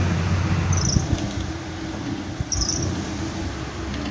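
Parts of a Toyota A245E automatic transmission being worked into the case by hand: a clutch drum twisted and pressed down onto its shaft, giving two short high squeaks about two seconds apart with faint knocks. A steady hum in the background drops away about a second in.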